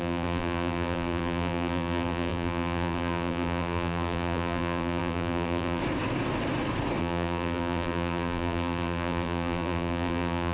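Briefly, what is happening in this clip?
Steady road and engine noise inside the cabin of a car cruising on an expressway.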